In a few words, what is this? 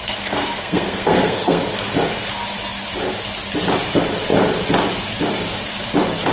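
stirring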